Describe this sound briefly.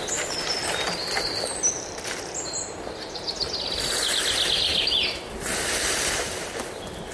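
Footsteps and rustling in dry leaf litter.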